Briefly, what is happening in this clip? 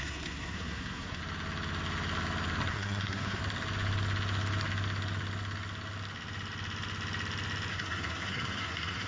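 Wilesco live-steam model V-twin steam engine running steadily, with a fast chuffing of exhaust steam, hissing, and a light mechanical clatter.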